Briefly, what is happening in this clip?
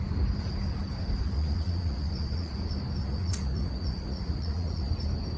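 Singing insects, crickets or similar.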